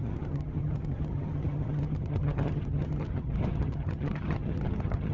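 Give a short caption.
Wind buffeting the camera's microphone: a loud, steady low rumble with many small crackles through it.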